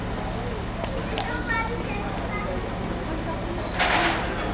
This recording is one of a series of recording, mapping the changing soundscape around St Denis (Recorded with the on-board microphones of a Tascam DR-40).
Saint-Denis, France, 25 May 2019, 10:15